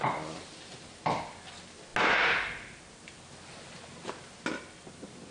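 Hammer blows on the car's sheet-steel inner fender, denting it to make room for the turbocharger: five separate knocks, the third, a little over one and a half seconds in, the loudest, with a ring that dies away over most of a second.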